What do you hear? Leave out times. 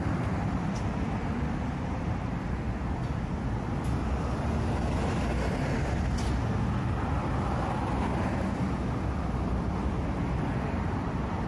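Road traffic on a multi-lane city street: a steady wash of cars driving past.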